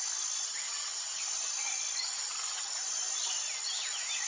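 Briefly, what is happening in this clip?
Forest ambience: insects keep up a steady high, pulsing drone while birds call.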